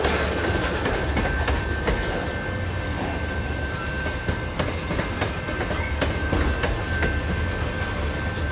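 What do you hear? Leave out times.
Freight cars (loaded tank cars and an autorack) rolling past close by: a steady low rumble of steel wheels on rail with irregular clicks over the rail joints, and a faint steady high ringing tone throughout.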